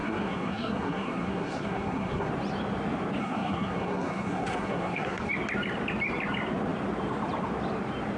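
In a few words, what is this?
bird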